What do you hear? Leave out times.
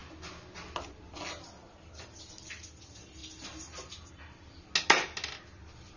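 Cookware clatter: a spatula scraping and tapping in a non-stick pan as fish curry is dished out, with a few sharp clinks of pans and plate.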